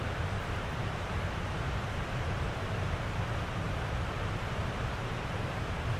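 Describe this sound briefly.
Steady, unbroken rush of falling water with a deep low rumble under it, like a waterfall or heavy downpour.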